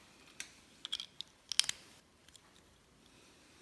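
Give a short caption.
Plastic LEGO bricks clicking as they are pressed onto a brick plate and handled, with light rattling of loose pieces: scattered sharp clicks.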